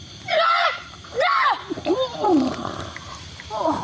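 A woman's high-pitched wordless shrieks and wails, about four in a row with bending pitch, one sliding downward, and a rasping hiss between the third and fourth.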